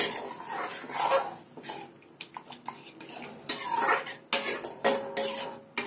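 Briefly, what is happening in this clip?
Metal ladle stirring thick tomato masala gravy in a metal kadhai, scraping and clinking against the pan in an uneven run of strokes.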